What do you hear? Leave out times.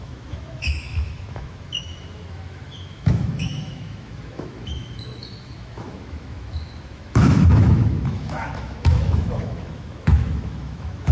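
Volleyballs being spiked and bouncing on a gym floor, echoing in the hall.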